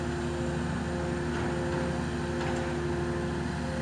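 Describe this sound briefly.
Hydraulic static pile driver's power unit running steadily, a hum with several held tones. A hiss joins in over it late on.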